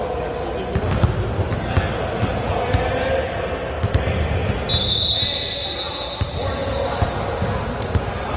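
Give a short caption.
Basketball bouncing on a hardwood gym floor during a free throw, with indistinct voices echoing around a large gym.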